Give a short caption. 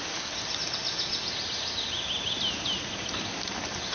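A small songbird singing two phrases of quick, high-pitched repeated notes, the first ending in a few falling notes, over a faint steady background hiss.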